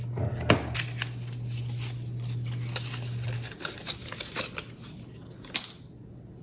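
Paper and plastic packaging being torn and crinkled as a laptop charging brick and cable are unwrapped, with scattered sharp handling clicks. A low steady hum drops away about halfway through.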